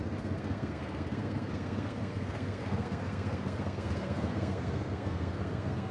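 City street traffic: car and motorcycle engines running close by, a steady low rumble.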